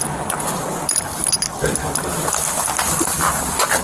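Metal keys jingling in an irregular rhythm with the footsteps of a walking police officer, picked up close on a body-worn camera.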